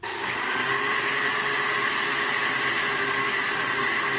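Fresh countertop blender switching on suddenly and running steadily with a constant whine, grinding cooked grated coconut in water to make coconut milk.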